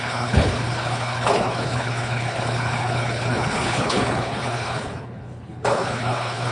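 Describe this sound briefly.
Electric overhead hoist motor running with a steady hum while it lifts a heavy sap tank, with a few sharp clicks and knocks.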